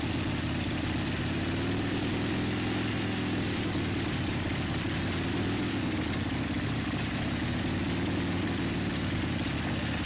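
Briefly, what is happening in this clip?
Home-built Harley-Davidson chopper's V-twin engine idling as it warms up.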